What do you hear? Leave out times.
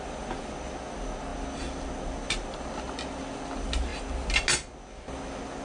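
Light clicks and taps of a kitchen knife against a wooden cutting board as a raw striped jack fillet is cut.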